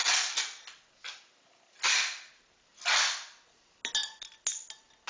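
Ice cubes cracking and crackling as they go into a glass of hot tea, in three loud bursts about a second apart, from the heat shock. Near the end, several quick clinks of ice against the glass.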